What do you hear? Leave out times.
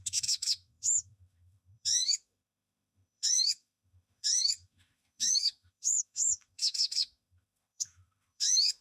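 Male olive-backed sunbird calling.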